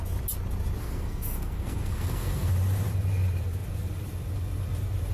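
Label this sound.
truck engine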